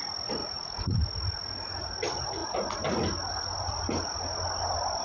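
A steady high-pitched insect drone. A soft low thump comes about a second in, with a few faint knocks after it.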